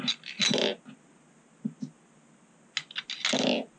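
Small metal screws clinking as they are handled and set into the holes of a water block's metal top: a cluster of quick clinks under a second in, and a louder cluster near the end.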